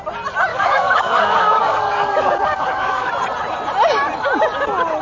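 Several people laughing at once, breaking out just after the start and going on in overlapping bursts.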